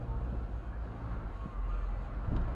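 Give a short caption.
Car engine and tyre noise heard from inside the cabin while driving slowly, a steady low rumble.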